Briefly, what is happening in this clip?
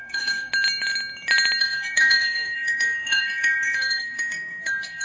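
Wind chimes ringing, struck irregularly in clusters.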